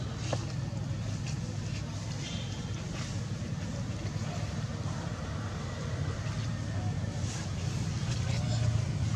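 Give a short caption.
A steady low rumble like a running motor, with a few sharp clicks.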